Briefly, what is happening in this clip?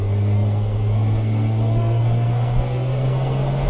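BMW K1600GTL's inline-six engine on the road.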